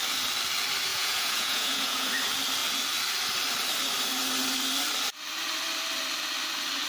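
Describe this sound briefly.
Electric mini chainsaw cutting into a tree root, its motor whine sagging and recovering as the chain bites into the wood.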